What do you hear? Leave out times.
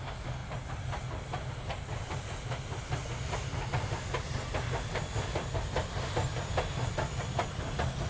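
Western Maryland 1309, a 2-6-6-2 articulated steam locomotive, working a freight train past, with a deep steady rumble and hiss of steam.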